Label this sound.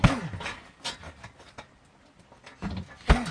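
punching bag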